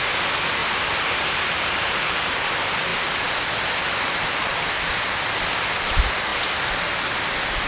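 Steady rushing noise of a waterfall, with a single soft low thump about two-thirds of the way in.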